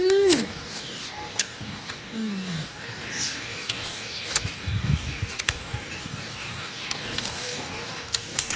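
People eating by hand, with scattered small clicks and smacks of chewing and handling sticky food, against an outdoor background with a few short falling animal calls, the loudest about half a second in.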